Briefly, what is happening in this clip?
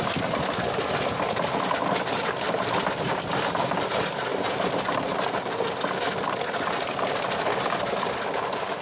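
Lifted E-Z-GO golf cart on 22-inch tires driving along a leaf-strewn dirt trail: the steady running noise of the cart and its tyres on the trail.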